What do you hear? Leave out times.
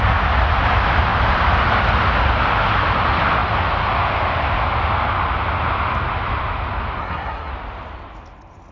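Jet airliner's engines running at high power on a wet runway, a loud, steady rush of engine noise and spray.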